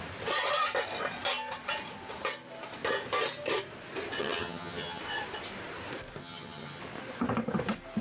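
Metal cookware and utensils clattering and clinking as cooking gear is handled, in quick irregular knocks, some with a short metallic ring. It thins out for a couple of seconds, then a few louder clanks come near the end.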